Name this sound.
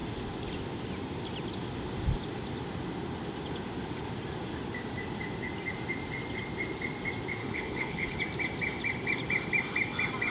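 bird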